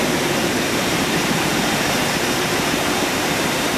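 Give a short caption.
Double-twist bunching machine running at speed: a loud, steady rushing whir with a few faint steady tones above it.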